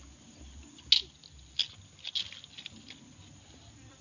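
A blade scraping along a fish's skin in a few short, sharp strokes, the loudest about a second in.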